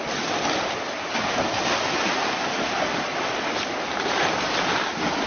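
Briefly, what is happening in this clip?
Sea waves washing in and surging among rocks and boulders along the shore, in a continuous noise that swells and falls.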